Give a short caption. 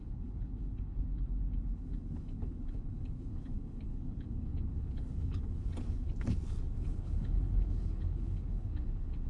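Bus engine and tyre noise heard from the front of a moving bus.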